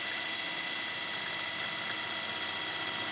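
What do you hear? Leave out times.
Power drill running steadily with a 9/16-inch hole saw and its pilot bit, boring straight through a metal door: a constant high whine.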